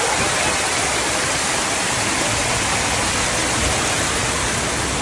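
Water falling steadily from a small waterfall among rocks, an even rushing splash.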